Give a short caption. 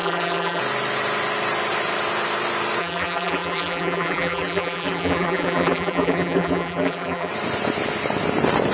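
Motorboat engine running under way.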